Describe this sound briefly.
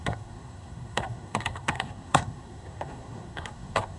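Computer keyboard being typed on in short, uneven runs of keystrokes.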